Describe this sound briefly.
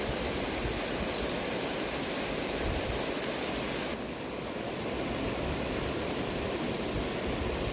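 Steady rushing of a river flowing over stones, an even noise with no let-up.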